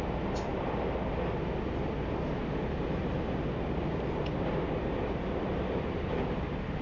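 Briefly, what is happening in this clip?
Steady running noise of a JR Tokaido Main Line train heard from inside the passenger car: a low rumble of wheels on rails and the car's motors.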